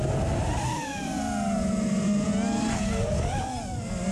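Four brushless motors (Xing Camo 2208 2450KV) of an FPV freestyle quadcopter whining with the throttle, the pitch rising about half a second in, dipping near the end and climbing again, over a rush of air noise.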